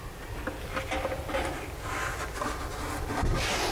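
A half-inch MDF subwoofer box is handled and rolled over onto glue-tacked speaker carpet. There are light knocks and rubbing, then one heavy thump about three and a half seconds in as the box comes down on its side. Carpet rustles and rubs against the wood after that.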